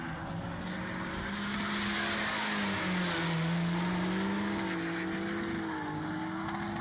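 Two drift cars sliding in tandem, their engines held at high revs with the pitch rising and falling, and the tyres screeching as they spin and smoke. The sound is loudest around the middle.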